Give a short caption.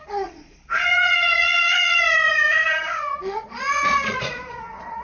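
Three long, high-pitched wailing cries, each bending up and down in pitch.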